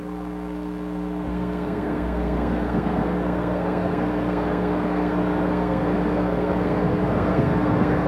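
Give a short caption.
Engine of the mobile starting-gate car growing steadily louder as it approaches with the field lined up behind it, over a steady electrical hum.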